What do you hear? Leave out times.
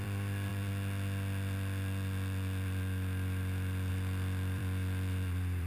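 KTM 990 SMR's V-twin engine heard from the bike at speed, over wind rush.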